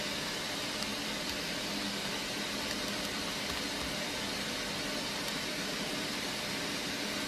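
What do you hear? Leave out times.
Steady whirring hum of a running Doosan Mynx 5400/50 vertical machining center: an even noise with a faint low drone beneath it and no knocks or changes.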